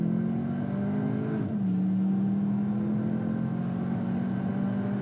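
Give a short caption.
Cupra Formentor's 2.0-litre turbo four-cylinder at full throttle, heard from inside the cabin, accelerating from a standstill. The engine note climbs.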